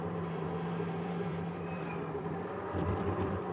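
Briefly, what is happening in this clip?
A car's steady engine drone and road noise heard from inside the cabin while driving.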